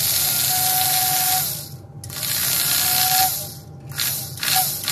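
Lionel 234W whistle tender's motor-driven whistle blowing in three blasts with brief breaks: mostly an airy rush with only a faint tone, over a steady hum. The whistle works but is weak, which the owner puts down to dirt and hair built up inside it.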